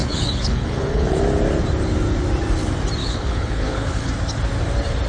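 Outdoor ambience: a steady low rumble, with a passing motor vehicle's hum falling in pitch about a second in, and a few faint high bird chirps.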